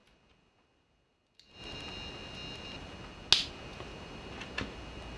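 LEGO plastic bricks being pressed together by hand: one sharp snap about halfway through, then two fainter clicks near the end, over a faint steady hiss that comes in after a second and a half of near silence.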